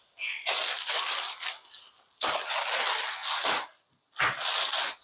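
Crisp rustling of saree fabric being handled and shifted, in three spells of about a second each.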